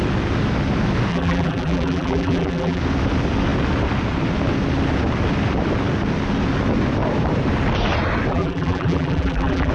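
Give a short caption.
Steady rush of wind buffeting the microphone and water spraying as a barefoot water skier skims across the lake, over a faint low steady hum from the towboat's engine.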